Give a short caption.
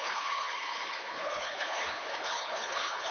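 A group of teenage girls cheering and shouting together in high voices, loud and unbroken, in the celebration of a championship win.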